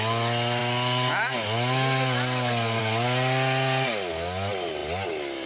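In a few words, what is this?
chainsaw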